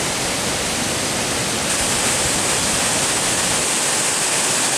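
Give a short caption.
Surf breaking and washing over a rocky shore, a steady rush of water noise with some wind on the microphone. The sound changes abruptly several times, and after the midpoint it becomes a brighter, steadier rush of water.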